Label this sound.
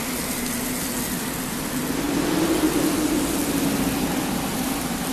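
noise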